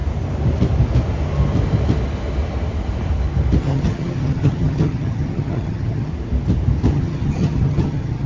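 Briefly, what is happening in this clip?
Double-deck electric suburban train running past along the platform.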